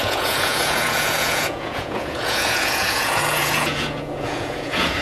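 Aerosol cleaner sprayed onto a brake backing plate in three hissing bursts: two of about a second and a half, then a short one near the end.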